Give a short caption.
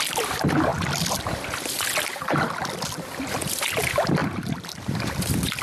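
Canoe paddling.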